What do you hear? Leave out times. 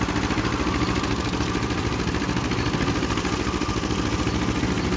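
1953 John Deere 40's engine running steadily up close while the tractor pulls a rotary cutter through tall grass.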